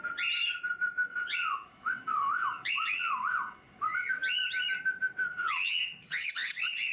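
Cockatiel giving repeated short, harsh chirping calls, alternating with a man whistling to it: long held whistled notes and a wavering up-and-down whistle, the second long note ending in a falling glide.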